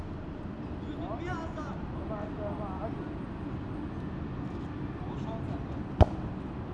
berlin wedding sparrstr.
wedding walks, sparrstr., football area